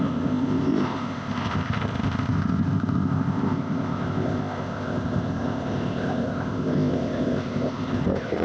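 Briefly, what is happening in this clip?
Sport motorcycle engines running and revving.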